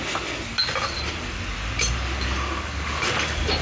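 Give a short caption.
A blacksmith's hammer tapping lightly on steel at the anvil.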